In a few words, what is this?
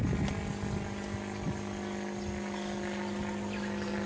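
engine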